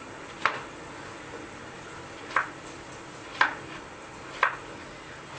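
Kitchen knife cutting slices off a soft block and clicking against the plate beneath: five sharp taps, roughly one a second.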